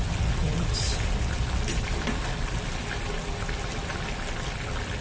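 Pork ribs and jackfruit cooking in a wok, a steady sizzling hiss with a few faint pops.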